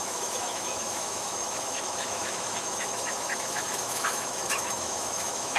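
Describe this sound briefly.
Steady background hiss with a thin, constant high-pitched whine, broken by a few faint soft ticks.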